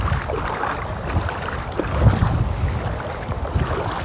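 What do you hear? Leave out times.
Footsteps wading through shallow flood water, sloshing and splashing irregularly, with wind rumbling on the microphone.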